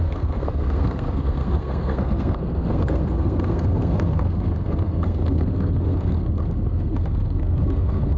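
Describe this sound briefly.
Nissan Skyline DR30 RS Turbo's FJ20ET turbocharged inline-four running steadily as the car drives, with road noise; the engine pitch shifts a little now and then.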